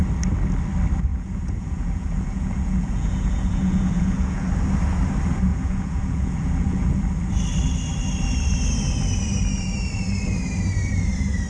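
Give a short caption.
Steady wind rush and road noise while cycling, heaviest in the low end.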